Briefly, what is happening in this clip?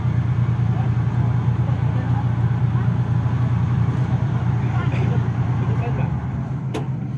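Offroad buggy's engine running steadily at idle.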